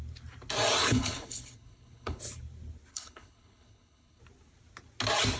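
Sliding-blade paper trimmer cutting a photo: a rasping slide about a second in, the loudest sound, and a second one near the end, with a few light clicks of paper handling between.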